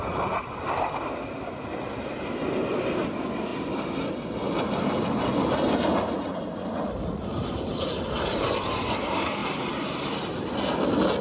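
Military jet fighters' engines passing low overhead as a loud, continuous rush of jet noise. It swells about halfway through and again near the end, then starts to ease off.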